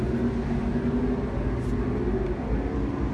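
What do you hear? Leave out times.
Steady drone of racing powerboat engines, several tones whose pitch drifts slightly up and down as the boats run.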